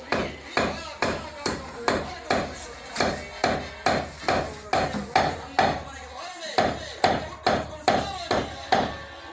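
A hand hammer beating leather for handmade footwear, in a steady run of sharp strikes about two a second, each with a brief ring.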